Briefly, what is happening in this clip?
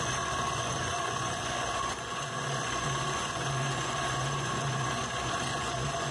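Hercules 12V cordless drill boring a 1.5-inch hole through a wooden board with a spade bit, a heavy load for a 12-volt drill.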